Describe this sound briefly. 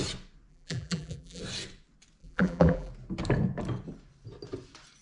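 Hand plane shaving a spruce violin bass bar down to thickness.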